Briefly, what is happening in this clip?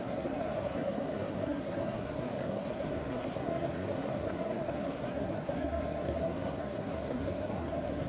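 Rooftop mushroom-cap exhaust ventilation fans running with a steady, unchanging mechanical drone and a constant hum tone.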